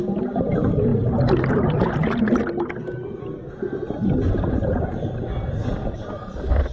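Scuba regulator exhaust bubbles gurgling underwater as a diver exhales, loudest around one to two seconds in. A low thump comes near the end.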